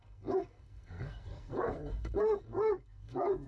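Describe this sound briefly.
Great Pyrenees dog barking excitedly inside a car.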